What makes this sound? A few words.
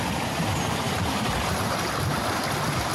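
stream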